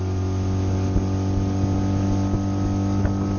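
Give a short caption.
Outboard motor of a small fishing boat throttling up.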